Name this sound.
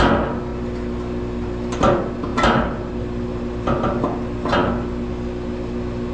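knocking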